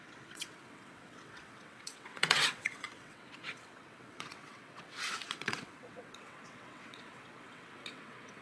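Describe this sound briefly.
Eating sounds at a meal table: wooden chopsticks and a wooden spoon clicking and scraping against a plastic rice container and dishes, with quiet chewing.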